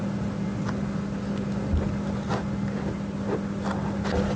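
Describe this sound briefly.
Light clicks, taps and rustles from handling a cut-open fuel filter: a metal rod prodding the canister and its pleated paper element being pulled out and unrolled.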